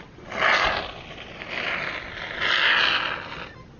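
Aerosol can of expanding polyurethane foam hissing as foam is pushed out through its straw nozzle, in two bursts: a short one, then a longer one about two seconds long.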